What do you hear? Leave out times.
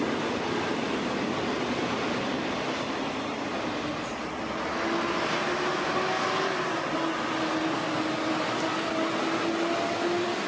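Queensland Rail electric suburban train running through the station.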